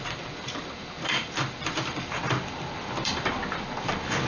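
Clicks and light knocks of hands handling a Shen Hao TZ45-IIC wooden 4x5 field camera as a lens is fitted to it and its metal fittings are worked. A few sharp clicks stand out, the loudest about a second in and another near three seconds in.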